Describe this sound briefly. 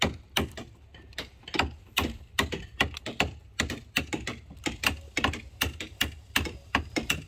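Steady hammering.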